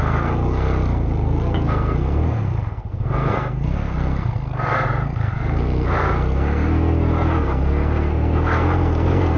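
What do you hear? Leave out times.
Suzuki GS150SE's single-cylinder four-stroke engine running as the motorcycle is ridden over a rocky track, its pitch wavering up and down with the throttle.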